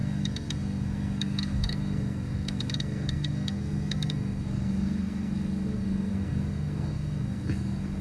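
Steady low mechanical hum, with short high ticks from a GQ GMC-300 Geiger counter coming irregularly in small clusters as it registers radiation counts.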